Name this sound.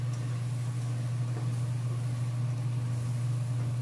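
frying pan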